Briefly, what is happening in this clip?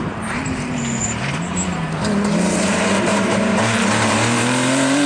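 BMW E36 engine driven hard on a sprint course, its revs climbing and dropping again and again as the car accelerates, lifts and changes gear.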